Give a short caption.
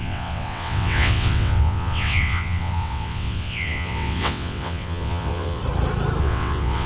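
Outdoor ambience with birds calling.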